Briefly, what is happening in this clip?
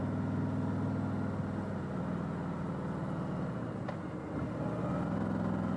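2020 Harley-Davidson Electra Glide Standard's Milwaukee-Eight 107 V-twin engine running under way.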